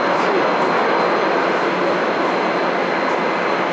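Twin-engine jet airliner rolling along the runway with its engines at high power: a steady, loud rushing noise.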